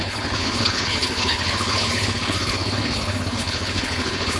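Adventure motorcycle engine running at low revs as the bike is ridden slowly along a track, with a steady, even low pulse.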